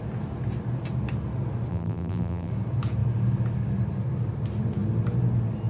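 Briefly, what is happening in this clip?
A steady low mechanical hum throughout, with scattered light clicks and scrapes of a plastic spoon against a clay plate and a paper cup of rice.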